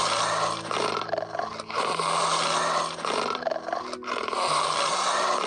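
A serval growling in three long noisy breaths, each about a second and a half, with short pauses between them.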